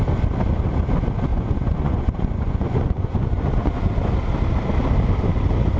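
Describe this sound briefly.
Motorcycle engine running under way on the road, mixed with wind and road noise, its note rising and falling slowly as the speed changes.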